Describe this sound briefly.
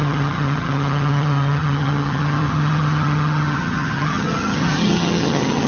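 Twin-turbocharged 6.0-litre LS V8 (L76 truck engine) in a 1969 Camaro making a full-throttle pull on a chassis dyno. The engine note climbs steadily in pitch.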